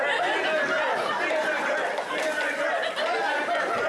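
A group of men chanting and shouting together in a mock haka, several voices overlapping.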